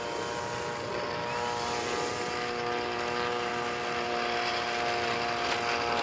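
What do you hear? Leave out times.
The electric brushless motor and propeller of a 3D-printed RC aerobatic airplane whine steadily at low throttle as it taxis on the runway, with a slight drift in pitch.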